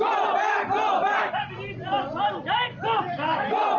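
A crowd of men shouting protest slogans together, the chant repeating in rhythmic phrases.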